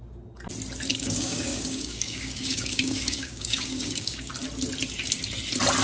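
Kitchen faucet spray running in several streams, the water splashing over plant roots and hands into the sink as the soil is rinsed off. It comes on about half a second in and grows louder near the end.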